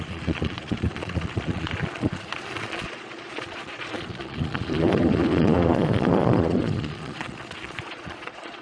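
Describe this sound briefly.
Mountain bike rolling over a loose gravel track, its tyres crunching and the bike rattling with many small ticks from stones.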